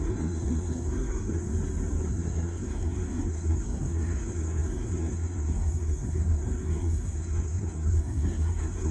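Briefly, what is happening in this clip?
KJRY GP20 diesel locomotives sounding their multi-chime air horn for a grade crossing.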